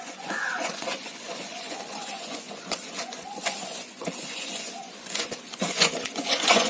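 A hand mixing chopped banana stem into a crumbly pakoda batter of cornflour, spices and egg in a steel bowl: quick, irregular rustling and crackling of the moist mix, louder near the end.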